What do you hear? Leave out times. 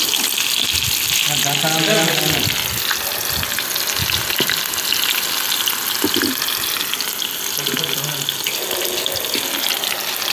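Battered gram-flour pakoras deep-frying in hot oil in an iron kadhai: a steady crackling sizzle with many small pops.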